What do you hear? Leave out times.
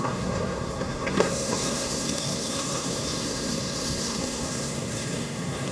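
Julienned white onion going into hot butter in a pot, sizzling as it starts to caramelize.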